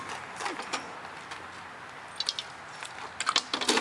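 Light metallic clicks and knocks as the parts of a standing conversion kit are handled and fitted onto a power wheelchair base, with a quick cluster of the loudest knocks near the end.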